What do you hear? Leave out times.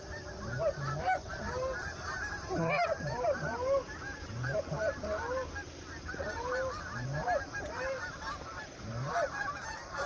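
Canada geese honking and clucking from a flock in flight.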